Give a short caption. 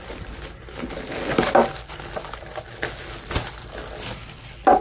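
Thin clear plastic wrapping crinkling and rustling as it is pulled off a plastic storage caddy and an insert card's sleeve is handled, with several sharp knocks scattered through.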